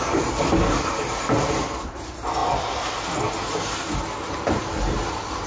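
An upright refrigerator being rocked and shuffled across the floor by hand: a continuous scraping rumble with several knocks as the cabinet shifts.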